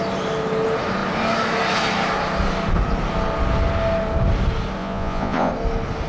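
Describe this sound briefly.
Heavy diesel engines running steadily: a Hitachi Zaxis 350H excavator working as it loads dirt, and the idling dump truck beside it. Steady whining tones sit over the engine rumble.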